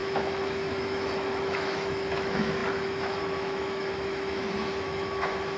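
Egg tray production line machinery at the drying tunnel running steadily: a constant rushing noise with a steady hum, and a few faint light clicks.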